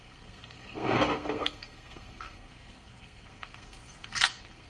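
Close-miked eating sounds: a wet mouth sound lasting about half a second, about a second in, then a single sharp smack a little past four seconds, with faint clicks between.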